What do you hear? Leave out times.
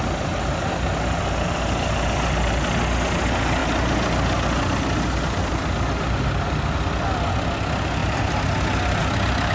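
Farm tractor engines running as tractors drive slowly past in a line.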